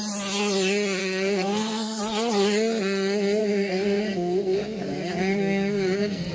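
Camera drone hovering close by, its rotors giving a loud, steady hum that wavers slightly in pitch.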